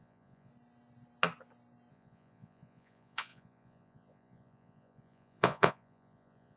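Sharp clicks of makeup items being handled: a single click, another about two seconds later, then a quick pair near the end, over a low steady room hum.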